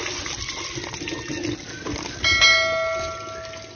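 Water gushing from a hand pump's spout into a metal pot. About two and a half seconds in comes a single clear metallic ring that fades away over a second or so.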